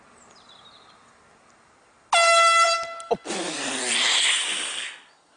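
Handheld air horn blasted suddenly, one loud, piercing blast of about a second, going off as a golfer swings. A sharp click follows right after it, then a loud, rough noise lasting about a second and a half.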